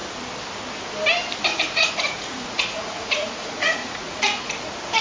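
Toyger cat chattering at birds: quiet at first, then from about a second and a half in a quick, uneven run of short, high chirps.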